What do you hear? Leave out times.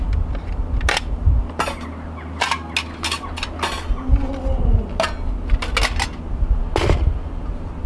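Metal panels and rods of a Firebox folding stove clinking and clicking against each other in irregular bursts as they are unpacked and slotted together.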